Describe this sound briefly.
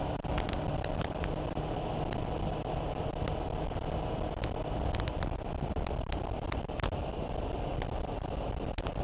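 Sport motorcycle riding at speed, heard from on the bike: a steady rush of wind on the microphone over the engine's drone, with scattered small knocks and clicks.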